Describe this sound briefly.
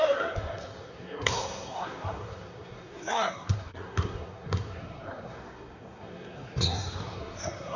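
A basketball bouncing on a hardwood gym floor during play, with players' voices calling out across the court.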